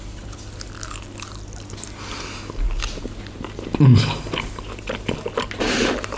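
Close-miked chewing of a mouthful of garlic naan with curry: soft wet mouth sounds and small crackles. There is a brief vocal sound from the eater about three and a half seconds in.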